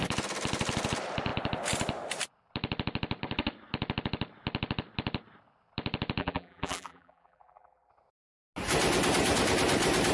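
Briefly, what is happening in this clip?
Automatic rifle fire in long rapid bursts.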